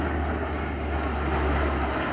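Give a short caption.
Formation flypast of a P-3 Orion, a Boeing 757 and a C-130 Hercules. The deep drone of the four-bladed turboprop propellers drops in pitch as they pass, over a broad rush of engine noise that grows louder.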